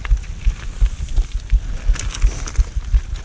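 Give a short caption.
Mountain bike rolling over a gravel forest track: irregular low rumble of wind buffeting the bike-mounted camera's microphone, with scattered clicks and rattles from tyres and bike.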